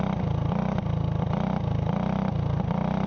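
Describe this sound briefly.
Racing kart's small engine running hard on a dirt oval, heard close up from onboard, its revs rising and falling with the throttle through the turns.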